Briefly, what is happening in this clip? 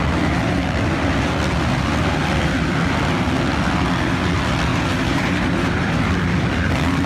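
Several motocross dirt bikes racing on the track, their engines running together in a steady, dense din.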